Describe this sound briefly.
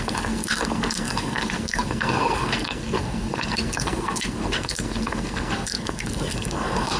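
Close-up eating sounds: a person chewing with wet mouth clicks and small crunches as she eats sauce-covered fries.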